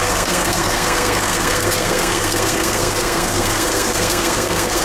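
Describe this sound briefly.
Tomato, bean and corn sauce simmering in a frying pan on the hob, a steady soft bubbling and sizzling.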